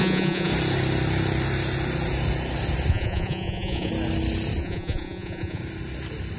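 A small vehicle engine, motorcycle-like, running steadily and growing fainter as it moves away.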